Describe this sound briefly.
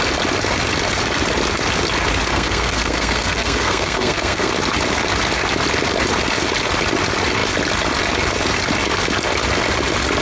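Steady rain falling on the leaves of an eggplant plant: an even hiss of rain dotted with many small drop ticks, unchanging throughout.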